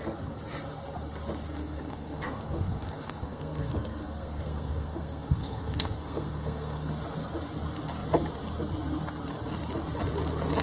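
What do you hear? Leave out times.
Meat sizzling on a gas-fired churrasco rotisserie, with fat dripping and spattering in irregular pops over the flames. Underneath runs a steady low hum from the electric motor that turns the skewers.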